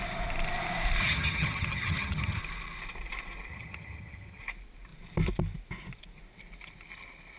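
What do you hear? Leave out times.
Downhill mountain bike rattling and rumbling over a rough dirt forest trail, heard from a camera mounted on the rider or bike.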